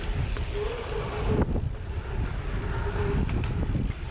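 Wind rushing over the microphone and mountain bike tyres rolling fast over a pumptrack, a steady low rumble with a brief humming tone twice.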